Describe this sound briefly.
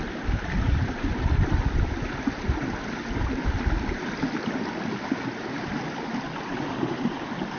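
Running water of a stream, a steady rushing hiss, with irregular low rumbles now and then.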